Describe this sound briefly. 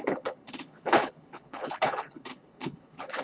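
A plastic shopping bag rustling and crinkling in irregular bursts as someone rummages through it.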